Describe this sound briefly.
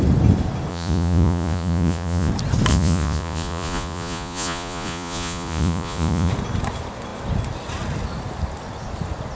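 A horse's hoofbeats, muffled on sand arena footing, as it canters. The hoofbeats grow fainter as the horse moves away.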